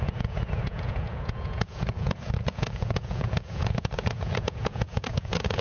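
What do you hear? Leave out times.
Fireworks finale: a rapid, unbroken barrage of aerial shell bursts, the bangs overlapping one another.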